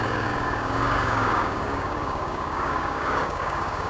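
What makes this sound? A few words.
motorcycle engine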